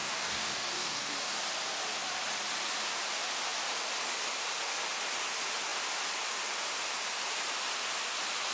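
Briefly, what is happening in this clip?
Steady rush of water from a 35-metre man-made indoor waterfall pouring down into its pool.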